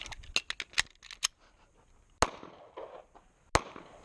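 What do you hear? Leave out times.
Semi-automatic pistol fired from close by.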